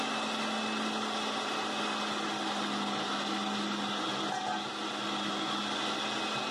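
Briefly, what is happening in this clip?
Red countertop blender running steadily at constant speed, its motor giving an even hum of unchanging pitch as it blends carrot cake batter of eggs, oil, grated carrot and sugar.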